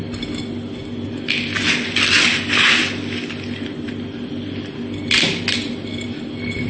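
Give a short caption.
Hands scooping spice-coated lemon pieces on a steel plate and packing them into a glass jar.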